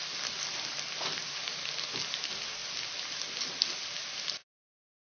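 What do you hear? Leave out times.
Chopped onions and whole spices sizzling in hot oil in a nonstick wok, an even hiss with fine crackling as the onions brown.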